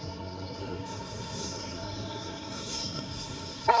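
Indian Railways diesel locomotive passing close, its wheels running on the rails with a thin high-pitched squeal. Near the end a loud locomotive horn blast starts suddenly and is the loudest sound.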